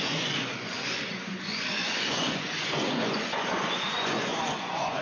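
Radio-controlled monster trucks racing. Their electric motors whine, rising and falling in pitch, with a few knocks as the trucks hit the ramps and one tumbles.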